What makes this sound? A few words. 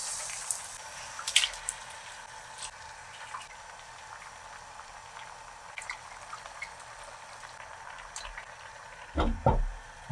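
water tap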